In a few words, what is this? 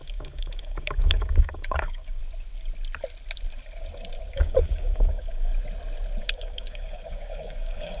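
water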